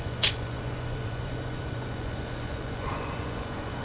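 Steady room tone, a low hum with hiss, and one brief click about half a second in.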